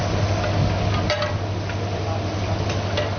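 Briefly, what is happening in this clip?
Vegetables stir-frying in a large metal wok over a high flame, a steady sizzle. A metal ladle scrapes and clinks against the wok.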